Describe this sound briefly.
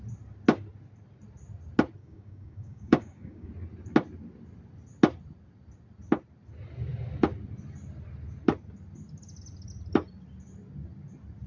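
Knife chopping a sausage into bait pieces on a hard surface.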